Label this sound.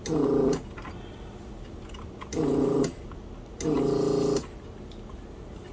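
desoldering gun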